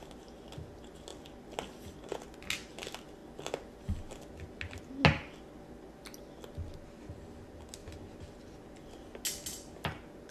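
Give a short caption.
A child chewing candied strawberries, the hard sugar coating crunching and cracking in irregular sharp clicks.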